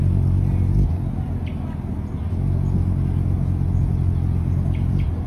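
Hummingbird's wings humming steadily as it hovers and feeds at a hand-held feeder, with a short knock about a second in.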